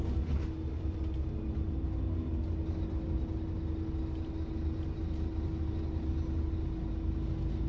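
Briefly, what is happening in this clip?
Scania N230UD OmniCity double-decker bus heard from inside while driving: its five-cylinder diesel engine and ZF automatic gearbox give a deep, steady drone.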